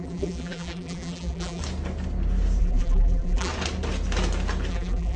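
Sheet of pattern paper being handled and unfolded: irregular rustling and crinkling, with a louder crackle about three and a half seconds in.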